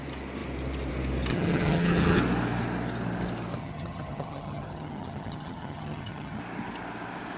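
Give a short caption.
Motor vehicles passing on the road.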